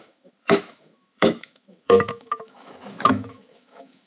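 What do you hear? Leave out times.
A few scattered knocks over a steady hiss.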